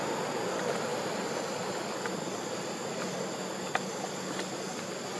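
Steady high-pitched insect drone over a constant hiss of outdoor background noise, with a few soft ticks.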